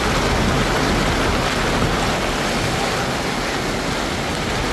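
Steady rushing noise of a car driving through a flooded road in rain: water churned and sprayed by the tyres and rain on the car, heard from inside the car.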